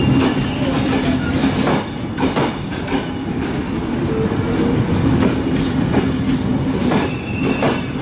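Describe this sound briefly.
Romanian Railways passenger coaches rolling slowly past on the station track, with a steady low rumble and wheels clicking over rail joints.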